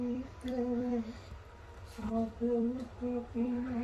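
A voice humming a slow tune in a run of steady, held notes, broken by a short pause about one and a half seconds in.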